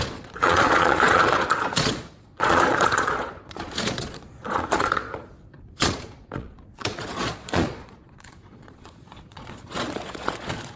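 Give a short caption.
Clear plastic bag crinkling in irregular bursts as handfuls of capped plastic lip balm tubes are dropped into it, with the tubes clicking against each other.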